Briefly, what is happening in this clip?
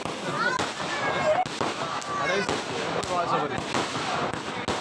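Aerial fireworks bursting overhead, a dense, unbroken string of sharp bangs and crackles.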